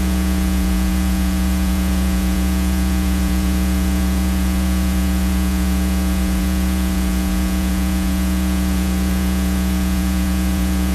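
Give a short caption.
Steady electrical mains hum with a layer of hiss, the noise floor of a silent film's sound track; no sound from the aircraft is heard.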